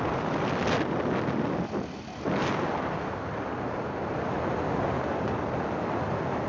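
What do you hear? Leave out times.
Steady rush of wind and road noise from riding a motorcycle on an open road.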